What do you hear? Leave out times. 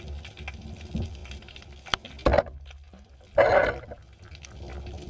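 Underwater camera sound: an uneven low rumble of water moving around the housing.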